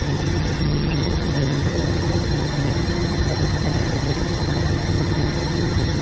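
Steady machinery drone, deep and even, with a thin high whine held over it.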